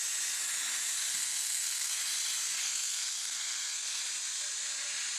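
Loud, steady hiss of steam venting from an LNER A4 Pacific steam locomotive, easing slightly in the last couple of seconds.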